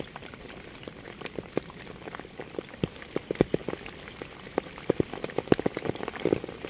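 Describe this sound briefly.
Steady rain, with many separate drops heard as sharp, irregular taps over a constant hiss.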